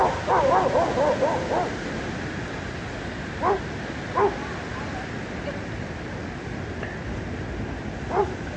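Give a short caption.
A dog barking and yipping in short calls.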